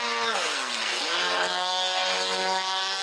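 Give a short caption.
Large RC aerobatic airplane's engine and propeller running hard through manoeuvres, pitch rising and falling with the throttle.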